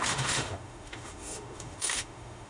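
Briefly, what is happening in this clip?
Small metal clicks and taps of a screwdriver and tiny screws as screws are taken out of a Dell Inspiron N5110 laptop's plastic bottom case and set down on the desk.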